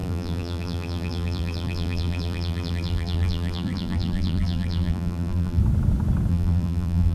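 A bird calling in a fast trill of short falling chirps, about six a second, lasting around five seconds and stopping a little after the middle, over a steady low background rumble.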